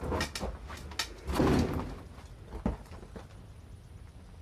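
Several knocks of old wood, then a louder, longer scraping creak about one and a half seconds in, and one more knock a second later.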